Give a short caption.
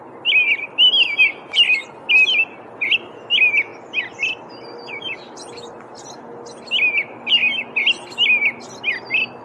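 American robin singing: short warbled phrases in quick runs of several.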